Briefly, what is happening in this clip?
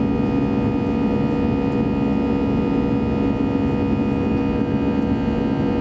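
Cabin noise of an Airbus A320 in flight: the steady drone of the jet engines and rushing air, with several steady humming tones over it.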